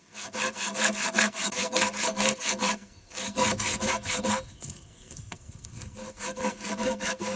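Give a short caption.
Hand saw cutting through a bamboo pole in runs of fast back-and-forth strokes, with a steady ringing note under the rasp.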